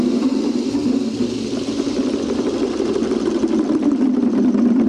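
Sibao bamboo clappers rattling in a fast, continuous tremolo, played by a large group with foot-pressure drums rolling underneath. The ensemble makes one dense, steady clatter with no separate beats.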